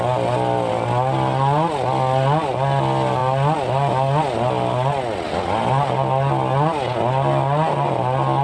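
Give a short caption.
Engine of a homemade circular sawmill running with the blade spinning free, not cutting.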